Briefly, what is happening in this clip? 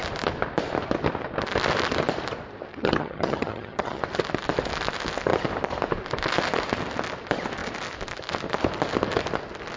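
Fireworks going off continuously: many overlapping bangs and crackles from aerial shells and firecrackers, with no pause.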